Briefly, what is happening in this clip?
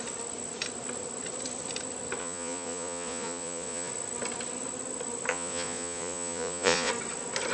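Honeybee swarm buzzing as a steady low hum.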